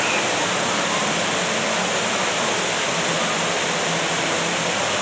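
Steady rush of water cascading down the face of a large artificial rock volcano, a man-made theme-park waterfall.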